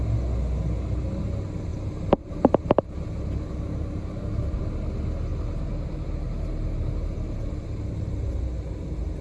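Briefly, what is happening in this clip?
Ride inside a moving city bus: steady low engine and road rumble with a constant faint hum.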